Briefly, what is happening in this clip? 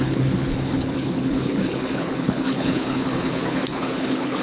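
A motorboat engine drones steadily over the hiss of water and wind.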